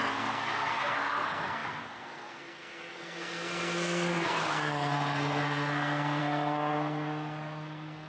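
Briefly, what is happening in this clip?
Cars passing one after another through a racetrack corner, the first a BMW E36 3 Series Compact. Each engine note drops in pitch as the car slows into the bend.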